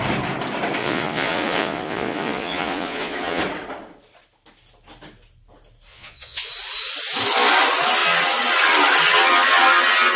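A cordless angle grinder with a sanding disc spins up about seven seconds in and sands the steel door panel steadily. Before that, another steady noise fades out about four seconds in, followed by a short quiet gap with a few clicks.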